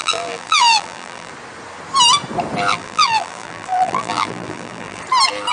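Black swan calling: a series of about ten short honks, each sliding down in pitch, some coming in quick pairs.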